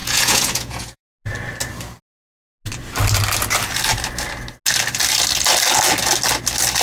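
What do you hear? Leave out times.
Trading cards and foil pack wrappers being handled: a steady crinkling rustle as cards slide and are shuffled through.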